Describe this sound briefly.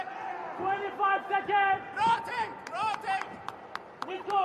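Loud shouting voices from the sidelines of a taekwondo bout, in several bursts, in a large echoing hall.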